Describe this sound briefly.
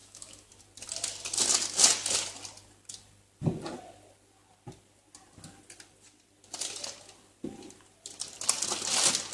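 Fresh coriander rustling and crinkling as a bunch is handled and put into a bowl.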